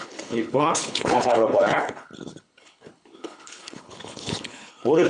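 People talking, with a brief lull about two and a half seconds in, then a man talking loudly from about four and a half seconds in.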